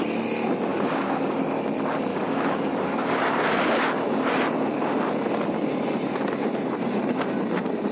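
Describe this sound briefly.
Quad bike engine running steadily under way, heard from on board over a rough dirt track, with rushes of wind and road noise.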